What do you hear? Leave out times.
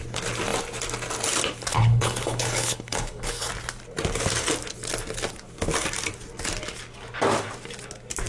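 Trading-card pack wrappers being torn open and crinkled, with cards shuffled and handled: a busy run of crackles and rustles, broken by a few dull knocks.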